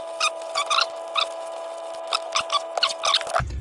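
Blue painter's tape pulled off the roll in a series of short squeaky tugs and wrapped over paper towel around a pump body to shield its bearing, over a faint steady hum.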